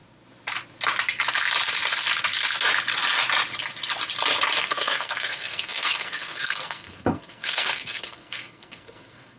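Foil wrapper of a Topps baseball card pack crinkling and tearing as it is ripped open by hand. It starts about half a second in and dies away near the end.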